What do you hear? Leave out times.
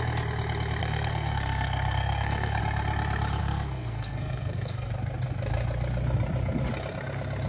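Backhoe loader's diesel engine running steadily as it cuts a dirt road.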